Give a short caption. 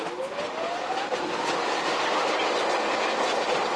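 Jomo Electric Railway 700-series electric train (ex-Keio 3000 series) pulling away from a station.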